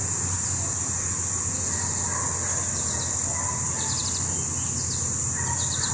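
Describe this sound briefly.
Steady, high-pitched insect chorus.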